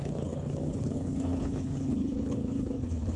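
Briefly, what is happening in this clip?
ATV engine running under way, its pitch rising and falling with the throttle.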